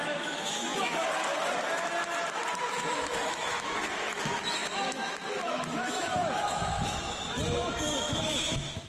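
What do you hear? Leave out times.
Basketball game sound in a large, echoing gym: a ball bouncing on the court amid players' indistinct calls.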